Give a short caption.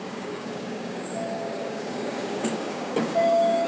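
Fujitec lift's arrival chime.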